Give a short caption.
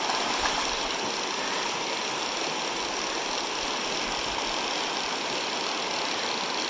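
Steady rush of a shallow river running over a rocky bed.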